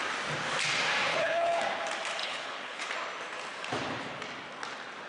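Live ice hockey play in an echoing rink: sticks clacking, the puck being struck and thudding, and skates scraping on the ice, with a player's shout about half a second in.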